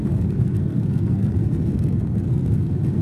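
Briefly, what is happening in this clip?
Steady low rumble of a Boeing 777's jet engines and rushing air, heard inside the passenger cabin during takeoff.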